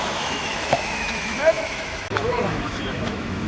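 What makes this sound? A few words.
engine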